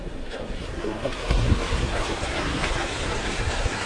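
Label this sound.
waves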